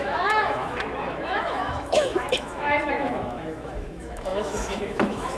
UMC Glennmiller Ballroom - VSA Tet Show Rehearsal
CO, USA, 2 February, 14:35